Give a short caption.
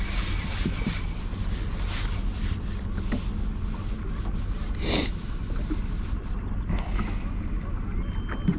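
Small aluminum fishing boat drifting: a steady low rumble of wind and water, with scattered knocks and clicks.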